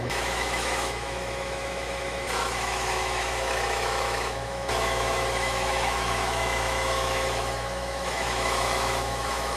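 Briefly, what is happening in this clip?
Belt grinder running, with metal plate pressed against the belt: a steady motor hum under a rough grinding hiss that comes and goes in passes as the plasma-cut edges are dressed.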